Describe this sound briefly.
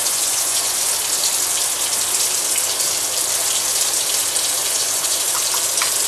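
Kitchen tap running hard into a sink, the water most likely rinsing the bell peppers.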